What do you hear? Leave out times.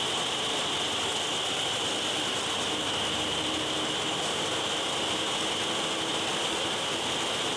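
Diesel passenger train moving slowly along the platform, heard from a coach window.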